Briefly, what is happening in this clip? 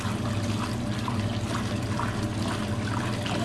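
Brastemp Luxo Linea Venezia 4 kg washing machine filling its tub: water steadily pouring and trickling in with small splashes, over a steady low hum.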